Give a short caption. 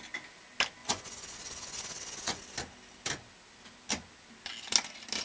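Bell-Fruit Fore & Aft fruit machine working.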